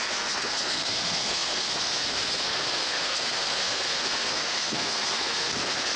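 Heavy hail falling, a loud, steady, dense clatter of hailstones striking the canopy overhead and the pickup truck and camper trailer around it.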